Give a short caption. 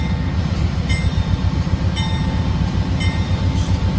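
Amtrak GE P42DC diesel locomotive rolling slowly into the station.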